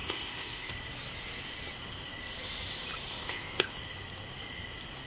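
Crickets chirping steadily over a low hum, with a few short higher chirps about half a second in. About three and a half seconds in comes one sharp slap, a playing card laid down on the tabletop.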